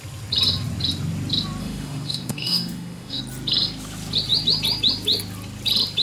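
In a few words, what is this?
chirping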